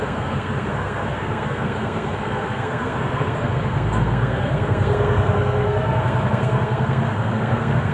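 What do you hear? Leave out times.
Inside a Solaris Urbino 8.9 city bus on the move: steady engine rumble and road noise.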